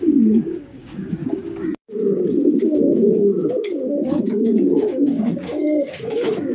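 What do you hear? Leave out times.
King pigeons cooing: repeated low, falling coos from several birds, heard across a few recordings that break off abruptly into one another.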